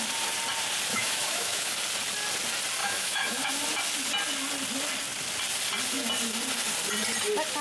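Oyster omelette (hoy tod) sizzling in hot oil on a large flat iron pan, with a metal spatula repeatedly scraping and chopping against the pan. The frying hiss is steady, and the spatula clicks come in short clusters.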